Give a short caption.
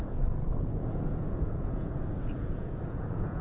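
Propeller aircraft engine running, a continuous drone heard outdoors at an airfield.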